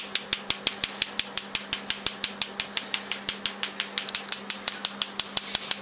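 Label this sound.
sieve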